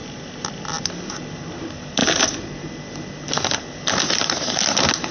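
Clear plastic parts bags crinkling as they are handled, in several short bursts, with the longest run about two thirds of the way through.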